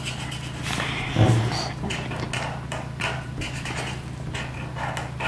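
A felt-tip marker writing on paper: a run of short, irregular scratchy strokes as letters are drawn, with a soft low thump about one and a half seconds in.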